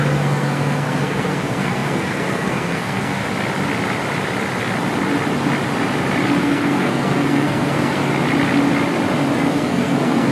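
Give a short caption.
A low, steady engine drone over a constant rushing noise.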